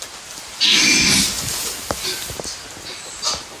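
A person walking down carpeted stairs: a brief breathy rush of noise about a second in, then a few faint soft knocks.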